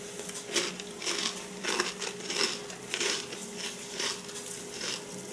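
Crunching as a crisp, freshly baked sugar cookie is bitten and chewed, in short irregular crunches roughly every half second that thin out after about five seconds.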